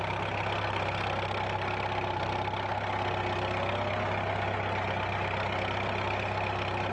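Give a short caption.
Massey Ferguson tractor engine running steadily at a low speed, heard from the operator's seat as it drives the loader through shallow flood water.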